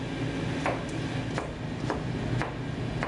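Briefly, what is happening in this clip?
Chef's knife cutting peeled potatoes on a plastic cutting board, each cut ending in a knock of the blade on the board.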